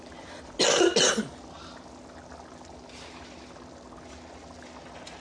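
A person coughs two or three times in a quick burst about a second in. After that there is only a faint steady background hiss.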